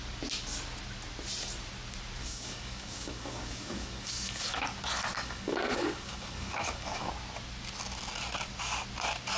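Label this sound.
scissors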